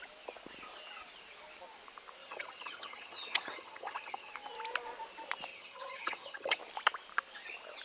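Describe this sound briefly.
Fish taking floating feed pellets at the water's surface.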